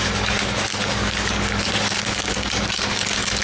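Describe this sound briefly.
Clear plastic packaging crinkling and crackling as it is handled, in long stretches.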